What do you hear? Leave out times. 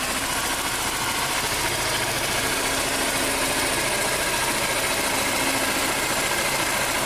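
1989 Porsche 944 S2's 3.0 L 16-valve four-cylinder engine idling steadily, heard first at the open engine bay.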